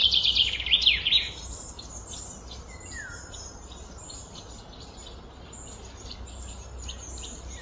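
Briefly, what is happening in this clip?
Wild birds chirping and calling over a steady low background hum.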